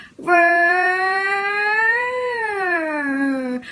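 A young girl's voice holding one long sung note without words: it rises slowly, then slides down in pitch and breaks off near the end.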